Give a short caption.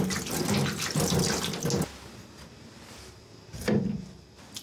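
Hand splashing and scooping water in a sharpening tub.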